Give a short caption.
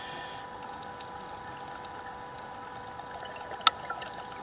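Scuba diver breathing through a regulator underwater.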